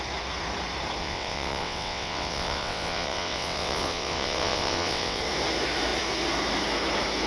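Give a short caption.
Motorcycle riding at low speed.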